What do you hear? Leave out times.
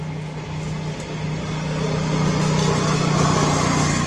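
A motor engine runs with a steady low hum.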